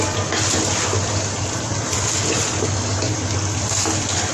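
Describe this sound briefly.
Wooden spatula turning chopped raw cabbage into beef in a metal pot: rustling and scraping, with a few sharp knocks against the pot, over a steady low hum and hiss.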